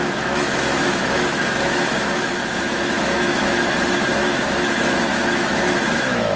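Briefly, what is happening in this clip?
Tecumseh 3 hp two-stroke snowblower engine being pull-started on choke: a first pull that does not catch.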